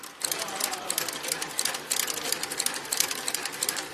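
Industrial sole stitching machine sewing through the edge of a jute-rope espadrille sole. The needle mechanism makes a rapid, even clatter of clicks that starts about half a second in and then runs steadily.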